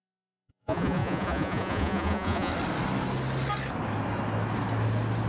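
Silence, then about half a second in, city street ambience cuts in suddenly: steady traffic noise with a low engine hum and people's voices.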